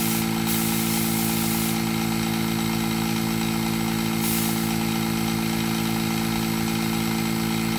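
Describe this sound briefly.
Electric vacuum pump running with a steady hum while it pulls vacuum on silicone to draw out the bubbles.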